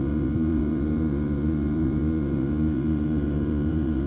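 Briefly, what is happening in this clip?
Cabin noise of a Boeing 737-800 climbing out after takeoff, heard from a window seat just ahead of the wing: the CFM56-7B turbofan's steady low rush at climb thrust, with two strong, steady humming tones over it.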